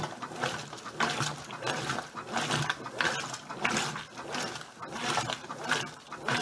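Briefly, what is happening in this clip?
Brastemp BWK15 top-load washing machine agitating: the agitator drive whirrs through quick, regular back-and-forth strokes, with water sloshing and splashing around the clothes at an extra-low water level.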